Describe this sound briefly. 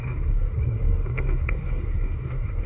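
Wind rushing over a wing-mounted camera on a hang glider in flight: a steady low rumble, with patches of higher fluttering noise coming and going.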